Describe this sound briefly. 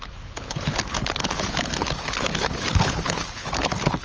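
Plastic bags and packaging rustling and crinkling as items are handled: a couple of soft swishes.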